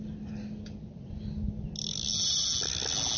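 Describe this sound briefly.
Avet MXL 5.8 conventional fishing reel under load while a large fish is fought, giving bursts of high-pitched buzzing and clicking.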